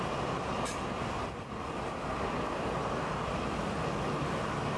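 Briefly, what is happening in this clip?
A train passing.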